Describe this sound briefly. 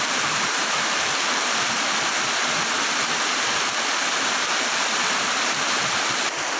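Heavy rain falling steadily, a dense even hiss of rain and running water.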